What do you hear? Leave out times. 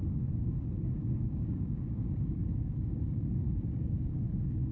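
Steady low drone of an airliner's jet engines and rushing airflow, heard from inside the passenger cabin in flight.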